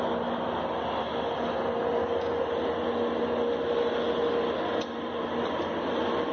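A steady mechanical whir with a low, constant hum under it, holding level throughout.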